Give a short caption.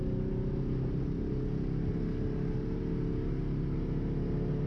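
Side-by-side UTV engine running under way on a dirt trail, heard from inside the open cab, a steady low rumble with some clatter.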